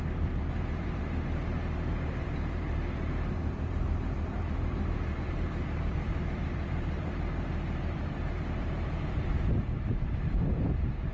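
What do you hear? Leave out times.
A heavy engine running steadily with a low, even hum.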